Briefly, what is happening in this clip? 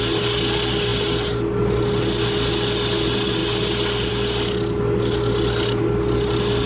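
Sandpaper rubbing against an ash workpiece spinning on a wood lathe.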